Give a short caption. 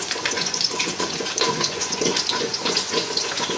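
Chopped garlic sizzling in hot ghee in a metal pan, a steady crackle of many small pops as it starts to fry for a tadka.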